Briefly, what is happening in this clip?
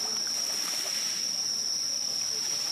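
Evening insect chorus, most likely crickets: one steady, unbroken high-pitched trill.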